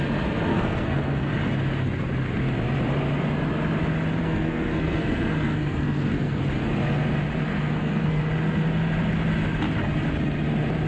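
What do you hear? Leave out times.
2009 Yamaha Vector snowmobile's four-stroke three-cylinder engine running under way on the trail.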